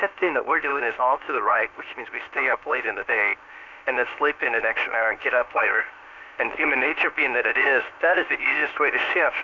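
Speech only: a crew member answering over a narrow-band space-to-ground radio link, the voice thin and cut off below and above the speech range.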